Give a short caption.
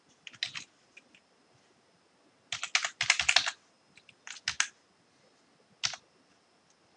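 Computer keyboard keystrokes.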